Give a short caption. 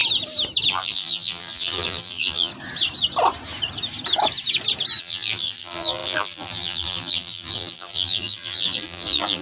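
A flock of caged small parrots, lovebirds and budgerigars, chattering together: a dense, continuous stream of short, high, rapid chirps, with a few soft knocks in between.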